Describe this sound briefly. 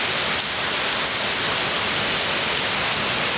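Torrential rain falling steadily: an even, unbroken hiss of a heavy downpour on pavement, grass and trees.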